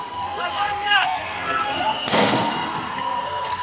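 Crowd of protesters shouting, many voices overlapping, with a single loud bang a little over two seconds in.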